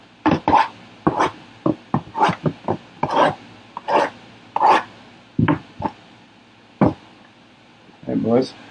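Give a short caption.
Cardboard trading-card boxes being handled on a tabletop: a long run of short taps and knocks, with rubbing and scraping as boxes are shifted and slid about.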